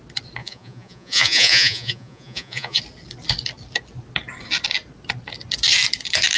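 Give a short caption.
Small V pliers snipping away the hard plastic edge of a PSA graded-card slab in small bites: scattered sharp clicks and crunches.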